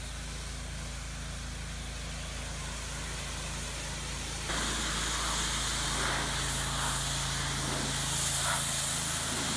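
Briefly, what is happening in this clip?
Pressure-washer spray hissing as it rinses cedar shingles, over the steady hum of the pressure washer's engine.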